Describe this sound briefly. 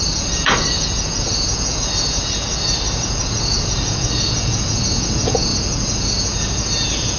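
Insects chirping steadily and faintly.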